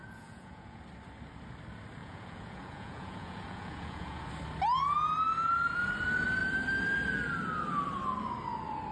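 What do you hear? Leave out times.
Fire engine siren.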